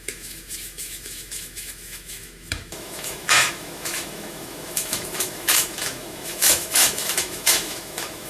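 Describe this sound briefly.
A metal spoon clicking and scraping in irregular sharp taps as thick pepper paste is scooped from a bowl and spread onto rounds of dough on a baking tray.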